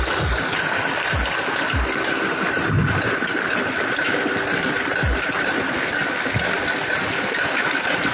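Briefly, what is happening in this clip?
Old diesel engine running steadily as it drives an irrigation water pump, with a rush of pumped water over a fast run of knocks.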